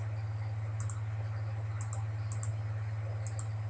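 Computer mouse clicking, about four quick clicks spread a second or so apart, each a short double tick, over a steady low electrical hum.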